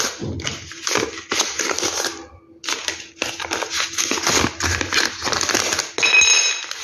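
Paper euro banknotes rustling and crinkling in irregular bursts as a bundle of notes is handled and sorted by hand, with a short high-pitched squeak about six seconds in.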